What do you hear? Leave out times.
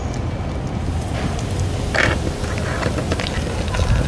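Masala-coated fish pieces going into hot oil in a metal pot over a wood fire, frying with a sizzle and spatter.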